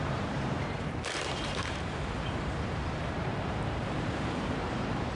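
Steady low background hum, with a brief cluster of sharp clicks about a second in.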